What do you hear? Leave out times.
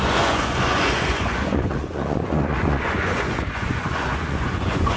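Rushing wind on the microphone of a moving skier.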